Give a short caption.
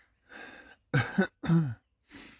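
A man crying: shaky, breathy sniffs.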